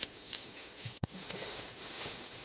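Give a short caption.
Rustling, crinkling and irregular light tapping made by hand with classroom materials, children imitating nature sounds.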